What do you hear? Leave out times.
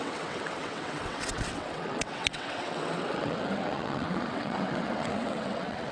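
Creek water rushing steadily over rocks.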